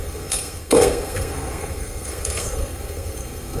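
Homemade PVC-pipe bow being shot: a light click, then the loud, sharp snap of the bowstring's release about a second in.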